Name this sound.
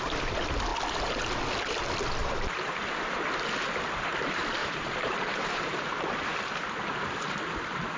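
creek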